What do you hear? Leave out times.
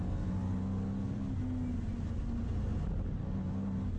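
Opel Kadett GT/E Group 4 race car's four-cylinder engine heard from inside the stripped cabin at racing pace. The revs repeatedly climb and fall through the gears and corners.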